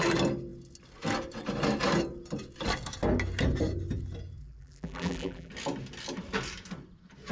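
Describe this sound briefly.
Metal clanking, knocking and scraping as a bulldozer's engine cooling fan and shroud are worked loose by hand.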